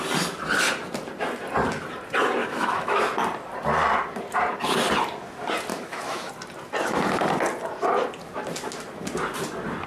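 A Siberian Husky and a German Shepherd play-fighting: growls and barks with scuffling, in irregular bursts, the loudest about three and a half seconds in.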